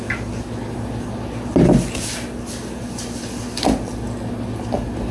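Two hard knocks about two seconds apart, the first louder, as a blender jar full of puréed tomatoes is handled and set down on the countertop, over a low steady hum.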